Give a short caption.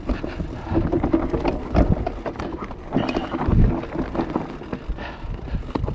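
Mountain bike riding down a bike-park trail: tyres on dirt and the bike rattling and knocking over bumps, over a continuous low rumble, swelling and easing in loudness.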